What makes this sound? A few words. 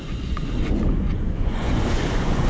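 wind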